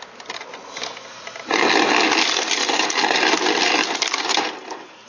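Refrigerator door ice dispenser running in crushed-ice mode for about three seconds, its motor whirring as crushed ice clatters into a stainless steel bowl. A few light clicks of ice in the bowl come before it.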